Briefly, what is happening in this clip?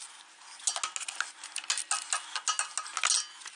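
Hand ratchet wrench clicking rapidly as a fastener is turned.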